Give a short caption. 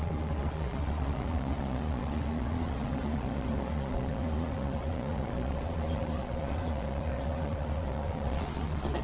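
Scania L94UB single-decker bus heard from inside the passenger cabin at cruising speed: a steady low engine and road rumble with the whine of its ZF automatic gearbox.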